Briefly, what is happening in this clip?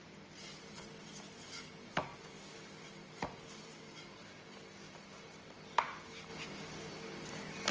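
Wooden rolling pin and hands working a slab of puff pastry dough on a silicone mat.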